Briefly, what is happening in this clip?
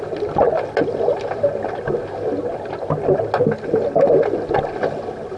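Underwater hockey heard through an underwater camera: a steady muffled churning of water from the finned players, with sharp clicks and knocks of sticks and puck on the tiled pool floor scattered through.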